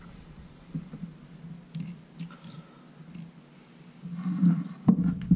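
Fly-tying handling at the vise: the thread and fingers make light scattered clicks and rustles while a bundle of craft fur is bound onto the hook, with a louder stretch of handling near the end and one sharp click about five seconds in.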